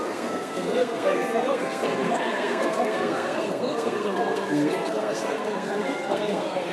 Brugge, België - Bruges belfry
Belfort. A flood of tourists near the belfry, whose carillonneur plays with an undeniable talent.
Brugge, Belgium